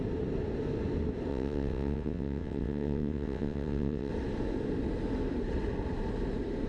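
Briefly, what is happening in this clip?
A mountain bike descending a loose gravel slope at very high speed, heard from a handlebar-mounted camera: a steady, loud rush of wind on the microphone mixed with tyre rumble on the gravel.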